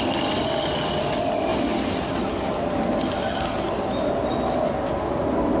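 Radio-controlled 6x6 pickup truck's electric motor and gears whining steadily as it drives up over dirt mounds.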